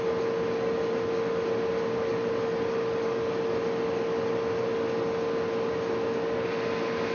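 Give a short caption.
Laser engraving machine running a job, its head traversing under the lid: a steady whine over a constant whirring hum from its exhaust and air-assist blowers. The sound starts and cuts off abruptly.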